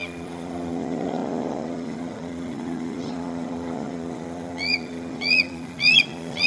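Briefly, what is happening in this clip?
Red-tailed hawk calling from a perch.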